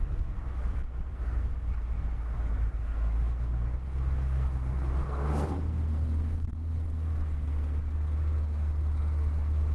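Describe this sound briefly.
Car engine and road noise heard from inside the cabin while driving, a loud low drone that steps up or down in pitch a few times along the way.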